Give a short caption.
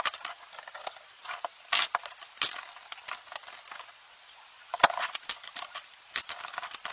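Plastic Lego bricks clicking and clattering as they are snapped together and handled, sped up to a rapid patter of small clicks, with two short lulls.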